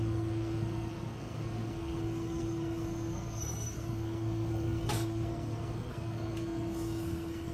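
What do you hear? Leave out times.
Steady two-tone electrical hum inside the cabin of a Fukui Railway tram standing at the platform.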